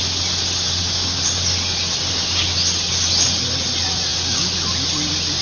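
Forest ambience: a faint, steady high hiss of insects, with a few faint short bird chirps now and then.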